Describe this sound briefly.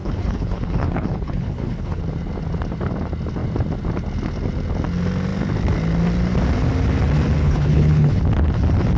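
BMW F800R's parallel-twin engine running under way, its pitch repeatedly climbing and dropping back with the throttle, over steady wind rush on the microphone.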